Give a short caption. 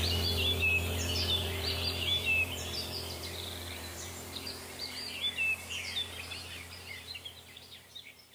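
Many small birds chirping and calling over a steady low held drone.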